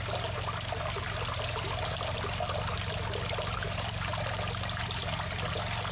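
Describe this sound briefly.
Creek water trickling steadily over a stone ledge into a shallow pool, a faint continuous running-water sound.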